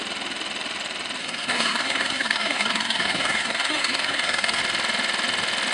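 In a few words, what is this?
outboard motor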